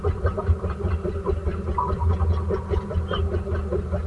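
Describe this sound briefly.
The fishing boat's engine running in a low steady hum, with scattered small knocks of line and gear being handled at the rail.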